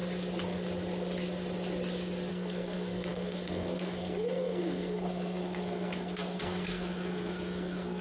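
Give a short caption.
Eggs and sliced meat frying in a nonstick pan, a steady sizzle broken by clicks and scrapes of a wooden spatula.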